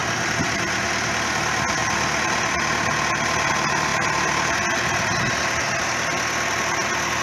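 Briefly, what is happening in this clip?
Diesel engine of a telehandler running steadily at low revs.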